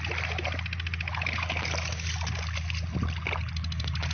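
Shallow muddy water sloshing and splashing lightly as hands grope through it, with scattered small splashes, over a steady low hum.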